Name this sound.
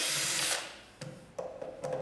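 cordless drill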